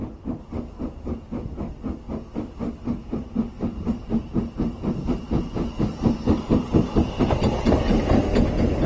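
Austerity 0-6-0 saddle-tank steam locomotive working past at low speed. Its even exhaust beats come about five a second with a steam hiss, growing louder as it draws close.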